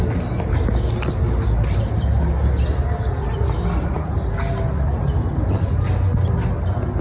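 Outdoor ambience: a steady high-pitched insect trill over a low rumble, with a few faint clicks.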